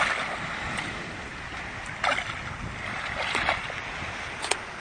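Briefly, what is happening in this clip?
Splashing in shallow water as a hooked permit thrashes at the surface and is grabbed by hand, in several short splashes, with gusts of wind buffeting the microphone.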